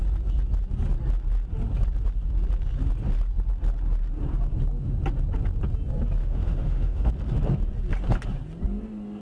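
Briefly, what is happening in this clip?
A car on the road: a steady, loud low rumble of engine and tyre noise, with a couple of sharp knocks late on.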